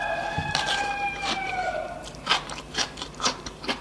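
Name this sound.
chewing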